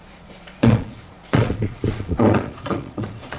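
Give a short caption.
Wooden knocks, bumps and scrapes as a stained 2x6 board is worked into place as a shelf inside a pine table frame.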